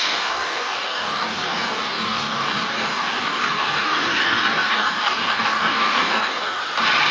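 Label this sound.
electric drill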